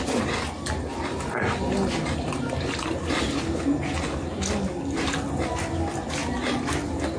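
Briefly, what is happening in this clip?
Close-miked hand-eating of rice and fish: wet mouth clicks, lip smacks and chewing.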